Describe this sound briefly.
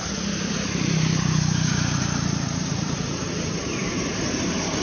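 Outdoor ambience.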